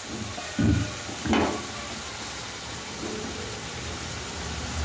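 Chopped beetroot, carrot and tomato sizzling in oil in a nonstick pan while a spatula stirs them, with a steady hiss. Two brief knocks about a second in and another near the end.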